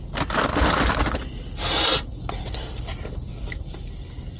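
Eating noises close to the microphone: a fork scraping on a plate, with a quick run of scrapes and crunches in the first second and one sharper, brighter scrape about two seconds in.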